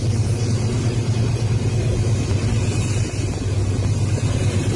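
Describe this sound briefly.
Freight train passing.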